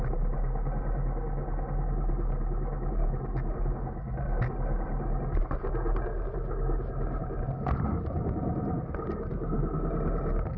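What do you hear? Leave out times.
Go-kart's small engine running at idle.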